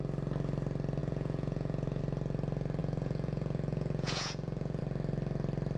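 Straight-piped 110cc Chinese quad's single-cylinder four-stroke engine running steadily, the open pipe giving a raw exhaust note. About four seconds in there is a short, loud burst of hiss.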